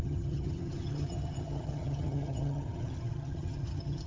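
Dark ambient horror soundscape: a deep, steady low rumble with faint, thin high ringing tones scattered above it.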